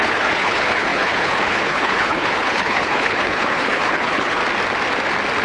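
Audience in a large hall applauding steadily.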